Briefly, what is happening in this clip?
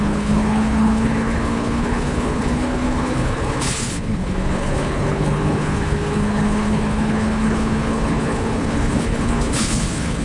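Onboard sound of a Subaru WRX STI's turbocharged flat-four engine under full throttle on track, its note climbing steadily in pitch.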